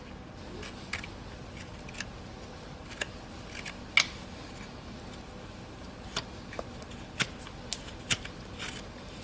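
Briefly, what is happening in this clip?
Hoof knife paring separated, damaged horn from a horse's hoof in short crisp cuts at irregular intervals.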